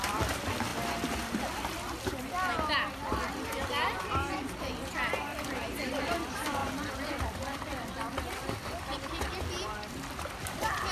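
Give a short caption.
Pool water splashing as a young child kicks and paddles, with indistinct voices, a child's among them, on and off throughout.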